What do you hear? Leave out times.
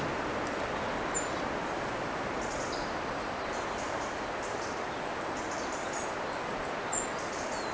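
Outdoor ambience.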